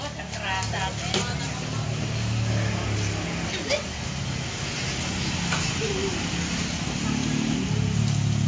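Motor traffic passing on the road beside the eatery: a low engine rumble that swells twice, about half a second in and again near the end, with faint voices under it and a sharp click just before the end.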